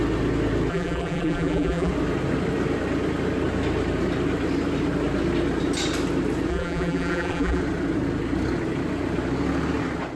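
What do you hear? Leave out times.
An engine running steadily at an even speed.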